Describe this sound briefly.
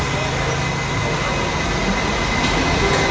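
New York City subway train.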